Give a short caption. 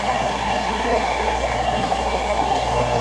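Belt grinder running with its motor humming steadily while the abrasive belt grinds a steel blank cut from an old scythe blade. The grinding rasp grows louder in several short spells as the steel is pressed onto the belt.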